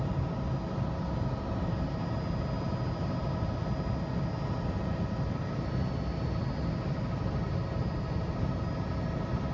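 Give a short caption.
Helicopter in flight heard from inside the cabin: a steady, unbroken drone of rotor and turbine engine with a faint constant whine above it.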